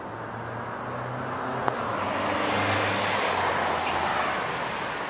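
A car passing on the street below: its tyre and engine noise swells, peaks a little past the middle, and fades, over a low steady city hum. There is one sharp click about one and a half seconds in.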